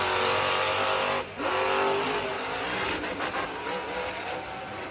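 Grave Digger monster truck's engine revving hard, its pitch rising and falling repeatedly, with a brief drop-off about one and a half seconds in.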